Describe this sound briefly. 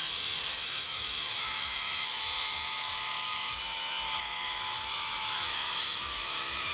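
Akaido AKCS125BL 21V cordless 5-inch circular saw with a diamond tile blade cutting through 9 mm cement board: a loud, steady high motor whine over the gritty hiss of the blade grinding through the board.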